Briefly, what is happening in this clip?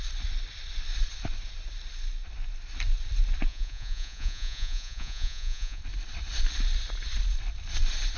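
Footsteps crunching and shuffling through deep dry leaf litter, in uneven swells, over a steady low rumble.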